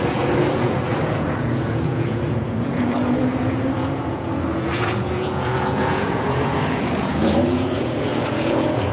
Madison International Speedway - ARCA Midwest Tour Race
Recorded at the Joe Shear Classic an ARCA Midwest Tour Super Late Model Race at Madison International Speedway. This starts just prior to driver introductions and goes through the driver introductions, the command to start engines, the 200 lap race and the victory lane interview with the winner.